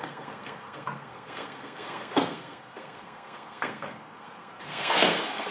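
Handling noises from a soft insulated cooler bag and rigid foam board being shifted on a tabletop: a few light knocks, then a louder swish lasting about a second near the end.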